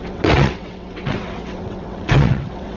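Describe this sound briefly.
Plastic storage totes and cardboard shoe boxes being moved and stacked: a string of irregular knocks and thumps with a few brief scraping slides, over a steady low hum.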